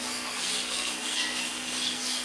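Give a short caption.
Many small birds chirping and twittering together, a busy chorus of short high calls.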